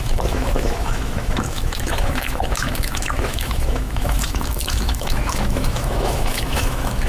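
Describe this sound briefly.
Close-miked eating sounds of several people chewing chicken and fried rice eaten by hand: frequent wet smacks and mouth clicks throughout, over a steady low hum.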